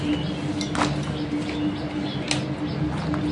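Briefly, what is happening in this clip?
A few faint, brief rustles and light clicks from vegetables being handled and moved about on a woven plastic bag, over a steady low hum.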